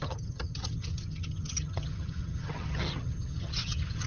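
A bunch of motorbike keys clicking and jangling as the key is pulled from the ignition and handled, over a steady low rumble.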